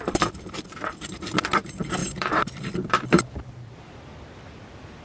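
Small metal hardware clinking and jangling as it is handled: the steel flange ring of a stove-pipe jack and its loose nuts and bolts. A quick run of sharp, ringing clinks stops about three and a half seconds in.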